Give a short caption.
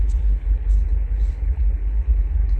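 A steady low rumble with faint paper rustles and a few small clicks as a square of book page is folded and creased by hand.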